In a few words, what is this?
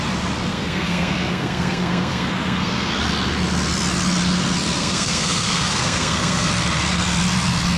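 airplane engine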